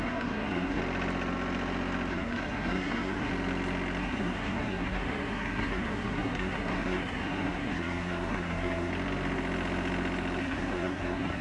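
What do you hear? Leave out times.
Diesel engine of an RK24 subcompact tractor running steadily, its note shifting a few times as the backhoe arm is worked.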